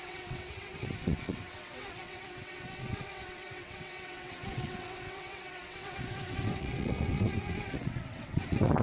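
DJI Mavic Mini's propellers humming steadily as it hovers, with irregular low rumbles of wind buffeting the microphone. Near the end the wind rumble grows louder and the propeller tone fades out.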